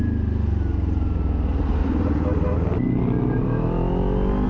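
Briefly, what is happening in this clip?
Kawasaki Ninja 400's parallel-twin engine running under way, its revs climbing and dropping several times as the rider accelerates, shifts and slows.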